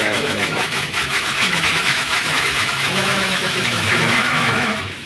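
Saladmaster hand-cranked food processor shredding cabbage through its cutting cone, a steady rapid grating and rasping that stops shortly before the end.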